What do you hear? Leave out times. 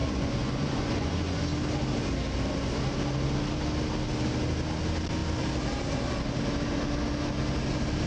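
Volvo B7TL double-decker bus heard from the upper deck while under way: a low diesel engine rumble with a loud whining cooling fan (a "hoover") over it. The whine holds steady, stepping slightly up or down in pitch a few times.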